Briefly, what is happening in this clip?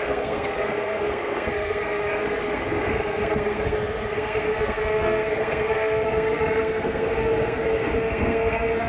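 RadRover 6 Plus fat-tire e-bike riding along pavement: a steady pitched hum from its drive and tyres, over wind rushing across the microphone.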